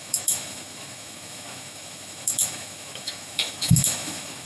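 Clicks of a computer's pointing device as items are selected on screen: three pairs of quick, sharp clicks about two seconds apart, the last pair with a soft thud.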